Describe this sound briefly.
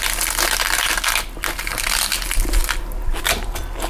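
Crisp raw iceberg lettuce being chewed and crunched continuously, close to a clip-on microphone, with leaves torn and peeled off the head now and then. The crunching swells in several louder spells.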